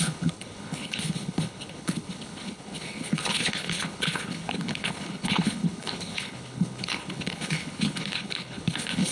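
A sheet of paper being folded and creased by hand on a glass tabletop: faint, irregular rustles, taps and scrapes as fingers press and run along the folds, busier after about three seconds.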